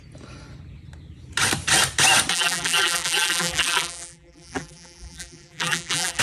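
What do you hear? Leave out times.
Cordless drill boring holes through a plastic truck door handle to rough out a cutout along a marked outline, the trigger pulsed in quick short bursts. There are five runs of bursts with pauses between them.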